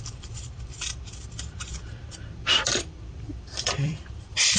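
Quick back-and-forth rubbing strokes, about five or six a second, cleaning dust off a MacBook Pro speaker unit; they start near the end, after a brief rustle of handling about two and a half seconds in.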